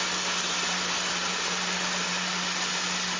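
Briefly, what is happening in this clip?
Hot water poured into a pan of rice and toasted orzo coated in hot ghee, sizzling hard as it hits the fat, while a spatula stirs; the sizzle slowly dies down. A steady low hum runs underneath.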